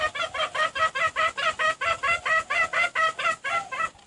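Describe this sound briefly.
Two sharp clicks.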